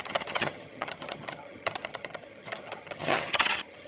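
Quick, irregular clicks and metallic clinks of work at a bakery's metal-topped table with stacked sheet pans, with a brief scraping rush a little past three seconds in, over a faint steady hum.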